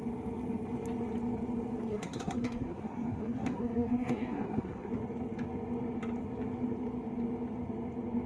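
Wire deep-fryer baskets clinking and rattling on metal as they are lifted out of the hot oil, hung over the fryer and tipped out, a sharp metallic click every second or so. A steady low hum runs beneath.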